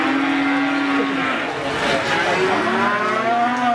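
Cattle mooing: one long, steady low moo lasting just over a second, then more lowing later on.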